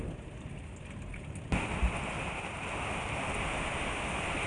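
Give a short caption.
Rain falling on a wet street.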